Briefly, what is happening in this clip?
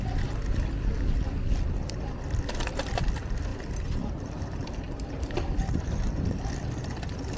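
City street noise heard from a moving bicycle: a steady low rumble of wind and road noise, with traffic around it and a few light clicks.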